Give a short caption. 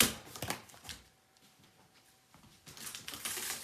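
A large cardboard shipping box being opened by hand.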